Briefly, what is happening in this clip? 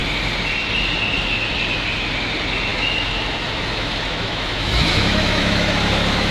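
Diesel engine of an ACE hydra pick-and-carry crane running steadily.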